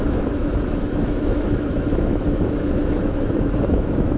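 Moto Morini X-Cape 650's parallel-twin engine running at a steady speed while riding, holding an even pitch.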